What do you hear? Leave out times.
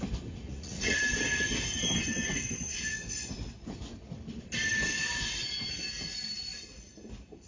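Passenger coaches rolling past at close range, their wheels clattering steadily over the rail joints.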